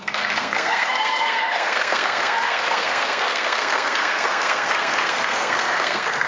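Audience applauding, breaking out suddenly and then holding steady, with a high voice whooping briefly about half a second in.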